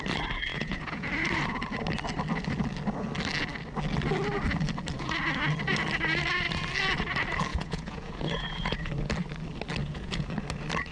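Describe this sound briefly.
Leaves and twigs rustling and snapping right against the microphone, with frequent sharp clicks and knocks, as giant honey bee comb is cut from the branch into a plastic bucket. A steady low hum runs underneath, from the swarm of bees around the nest.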